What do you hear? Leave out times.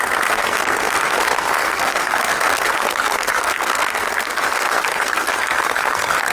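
Large crowd applauding steadily, a dense unbroken clapping that holds at the same level throughout.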